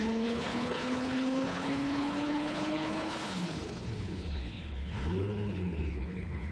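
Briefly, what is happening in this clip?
Toyota Supra JZA80's single-turbo 2JZ straight-six running hard on a chassis dyno at about 34 psi of boost.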